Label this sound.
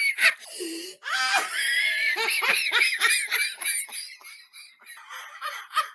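laughter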